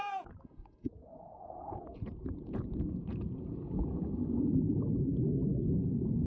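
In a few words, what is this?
dry ice bubbling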